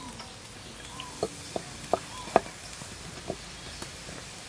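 Cooking utensils clinking: a spoon and spatula knock several times against a glass jar and a metal wok as fat is spooned out for frying, about five sharp clicks with the loudest about two and a half seconds in.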